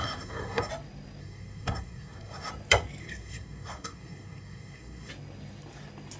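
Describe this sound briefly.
Metal cake server and knife clinking and tapping against a plate and a glass cake stand as a slice of cake is served: a few scattered sharp clinks.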